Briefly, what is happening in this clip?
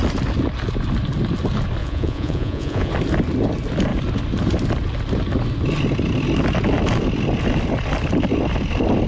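Wind buffeting a mountain biker's action-camera microphone, over the steady rattle and knocks of the bike rolling over dirt singletrack. A thin, higher whir comes and goes several times.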